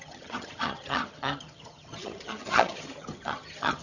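Farmyard poultry calling in a run of short repeated calls, about two or three a second, louder from about two seconds in.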